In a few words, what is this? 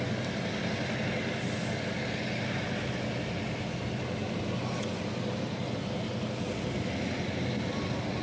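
engine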